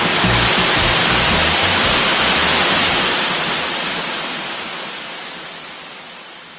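Steady rushing of water with low bass notes beneath it; the bass stops about two and a half seconds in and the rushing fades out gradually.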